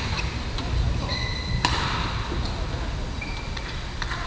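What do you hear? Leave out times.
Badminton rackets striking shuttlecocks on several courts: a few sharp hits, two of them louder, with short high squeaks from court shoes, echoing in a large sports hall.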